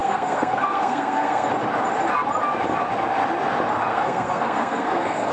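JR East E231-series electric train running at speed: a steady noise of wheels on rail with a constant tone running through it.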